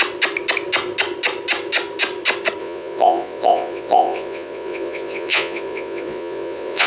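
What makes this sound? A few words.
clicking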